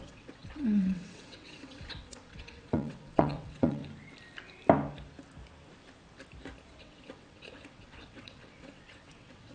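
Eating sounds of fried chicken being chewed and torn apart by hand, with a short falling hum about a second in. Four sharp knocks come in the middle from a wobbly table rocking.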